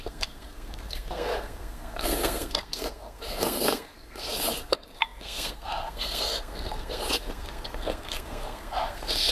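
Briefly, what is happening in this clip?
Close-miked eating: soft, wide noodles slurped from spicy broth, with wet chewing and small mouth clicks in between.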